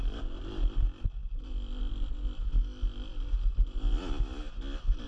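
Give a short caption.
Beta two-stroke enduro motorcycle engine revving up and down over and over as it climbs a rough dirt track, with brief throttle cuts.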